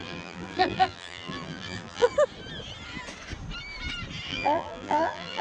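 Sea lions barking with honking calls, a couple of single barks early and then a regular run of about two barks a second near the end, while gulls keep up many thinner, high-pitched calls throughout, over the wash of the sea.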